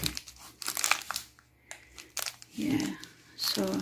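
Clear plastic bag crinkling in irregular crackles as it is handled around a sealed spray bottle, mostly in the first couple of seconds.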